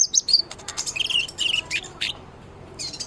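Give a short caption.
Small songbirds singing: rapid, high-pitched chirps and twittering trills, dense and overlapping.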